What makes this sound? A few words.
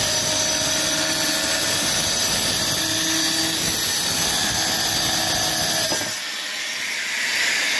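angle grinder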